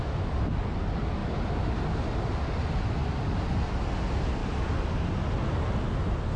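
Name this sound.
ocean surf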